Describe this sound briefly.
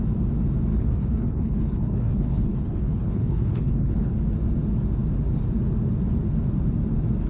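Steady low roar of an Airbus A330-300 cabin at cruise: engine and airflow noise heard from an economy seat.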